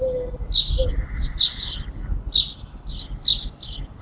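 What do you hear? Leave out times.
Small birds chirping.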